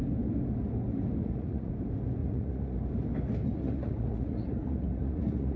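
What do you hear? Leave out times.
Tram running along its line: a steady low rumble of wheels on rails.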